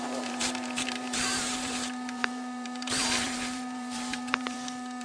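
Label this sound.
cordless drill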